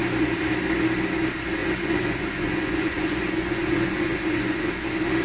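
Steady mechanical hum with a faint high tone, cutting off suddenly near the end.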